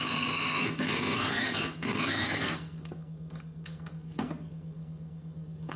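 Kenwood electric mini chopper (hand-blender motor unit on a MultiMayo chopper bowl) run in three short pulses, chopping a cooked chicken and lentil mixture, its whirr shifting in pitch in the last pulse. A single sharp click follows a little over four seconds in.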